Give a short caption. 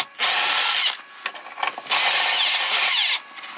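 Cordless drill with a 10 mm socket running in short bursts to back out the nuts holding a steering-wheel airbag.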